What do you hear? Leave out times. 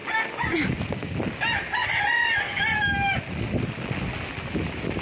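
A rooster crowing.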